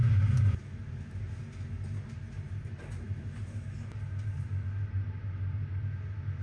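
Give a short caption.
Kitchen noise at a charcoal grill while skewered fugu milt is handled and grilled.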